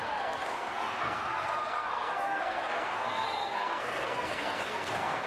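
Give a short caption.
Basketball game in a gym: steady crowd noise of many voices talking and shouting, with a basketball dribbled on the hardwood court.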